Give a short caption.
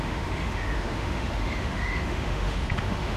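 Outdoor garden ambience: a steady low rumble under faint, short bird chirps.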